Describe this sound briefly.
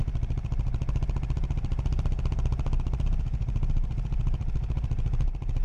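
Husqvarna Vitpilen 701's single-cylinder engine running through a Shark SRC 4 slip-on exhaust while riding at low speed.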